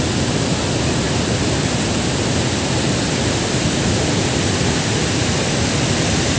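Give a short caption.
Steady rush of whitewater rapids at a waterfall, a continuous even roar of churning water.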